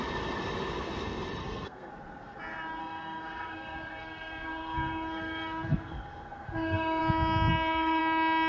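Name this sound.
train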